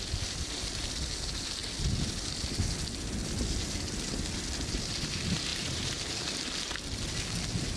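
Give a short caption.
Wind buffeting the microphone.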